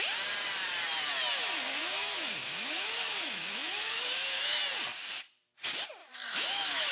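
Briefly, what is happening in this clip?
Right-angle pneumatic cut-off tool with a small cutting wheel running under a loud air hiss as it cuts thick plastic. Its whine repeatedly dips and recovers in pitch as the wheel bites into the cut.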